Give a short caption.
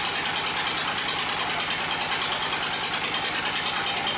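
Sawmill log bandsaw running steadily, its blade cutting lengthwise through a bayur log over the hum of its drive engine.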